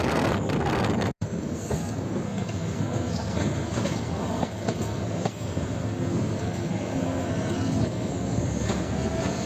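Passenger train heard from an open window on board: wind and a steady rumble, then, after a sudden cut about a second in, the train rolling slowly into a station with wheel clatter and a faint squeal near the end.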